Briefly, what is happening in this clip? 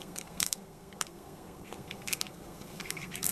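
Irregular crinkling and crackling of a small sachet of silvervine powder as it is handled and nosed at by a cat and a small dog. The clicks come in scattered clusters over a steady low hum.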